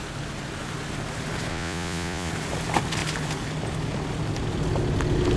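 A vehicle driving on an unpaved gravel road, heard from a camera mounted on its front: a low engine hum under rushing wind and road noise, growing gradually louder.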